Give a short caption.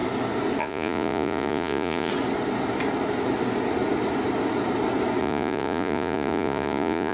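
Steady, loud stovetop cooking noise: a pot of coconut milk sizzling and being stirred, over a constant fan-like hum.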